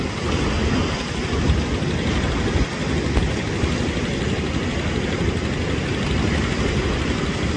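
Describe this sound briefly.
Steady rushing noise of wind on the microphone and surf washing onto a sandy beach, with a flickering low rumble and no distinct engine tone.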